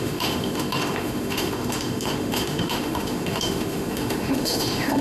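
A small stirrer clinking and tapping against the inside of a glass wine glass as coloured liquid is stirred, in light irregular clicks over a faint steady hum.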